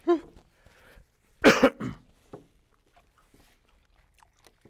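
A man coughs: one loud cough about two seconds in, with a smaller one right after it, then only faint small clicks.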